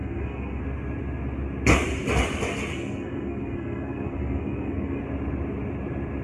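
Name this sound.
barbell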